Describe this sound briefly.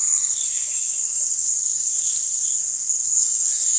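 Steady, high-pitched drone of an insect chorus, with faint short chirps repeating through it.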